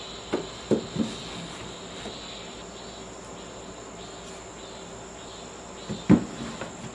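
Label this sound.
cricket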